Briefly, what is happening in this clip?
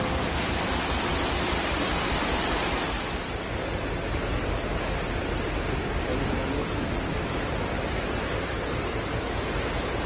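Steady rush of wind and sea water heard from a ferry underway, with a low rumble underneath.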